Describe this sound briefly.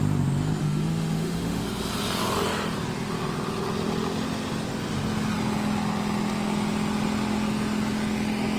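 Motor vehicle engines running close by.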